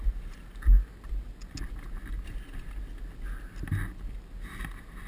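Low rumble of wind and handling noise on a helmet camera's microphone, with one sharp knock about a second in and scattered clicks and rattles from a downhill mountain bike on a dirt trail.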